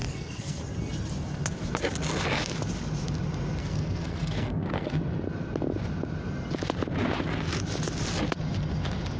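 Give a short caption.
A car driving on a paved road, heard from inside the cabin: a steady low rumble of engine and tyres, with irregular crackles and knocks over it.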